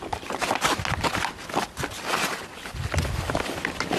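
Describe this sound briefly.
Soft plastic collapsible water canister and hose fitting being handled: irregular crinkling, rustling and small clicks.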